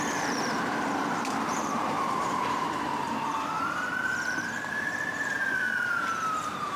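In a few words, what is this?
siren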